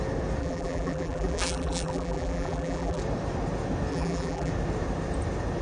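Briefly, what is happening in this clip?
A WAP4 electric locomotive hauling an express train approaches along the track.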